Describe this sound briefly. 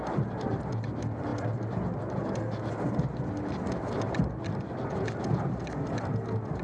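Rapid, irregular clicking and rattling from a camera strapped to a walking dog as it jostles with each step, over the murmur of a street crowd.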